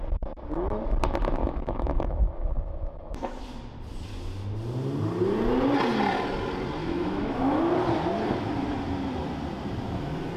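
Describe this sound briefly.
Straight-piped Toyota A90 Supra with a decatted titanium exhaust accelerating hard away.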